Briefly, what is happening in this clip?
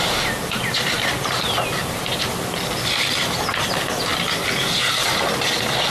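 Hardcover picture book being opened and its pages turned by hand.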